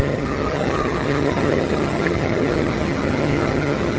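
Steady low rumble of street noise, with faint background voices of people talking.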